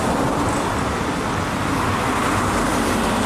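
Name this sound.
car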